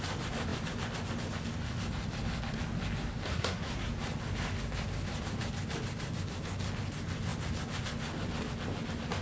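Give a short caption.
Razor scraping over skin and body hair in many short, quick strokes, with a faint steady hum underneath.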